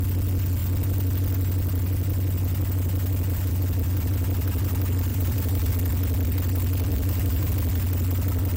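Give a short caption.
2009 Chevrolet Silverado's engine idling, loud and steady, with an unchanging low drone and no revving, heard close to the open engine bay.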